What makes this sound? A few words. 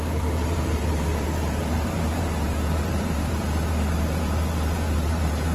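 factory machinery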